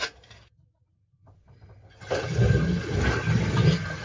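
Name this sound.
toilet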